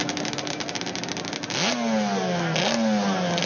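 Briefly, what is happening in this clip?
Two-stroke motorcycle engine running.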